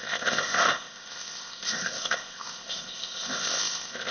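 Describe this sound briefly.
Hobby servo whirring in short, irregular bursts as it tilts a wooden beam back and forth to keep a ball centred, with a few sharp knocks among them.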